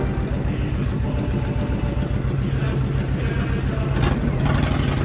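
Honda VTX cruiser's V-twin engine running under way at low speed, a steady pulsing beat that gets a little louder about four and a half seconds in.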